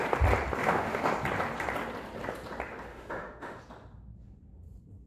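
Audience applauding, thinning to a few scattered claps and dying away about three and a half seconds in.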